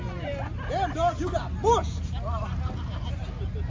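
Several voices calling out and talking over one another around a wrestling ring, with a steady low rumble underneath.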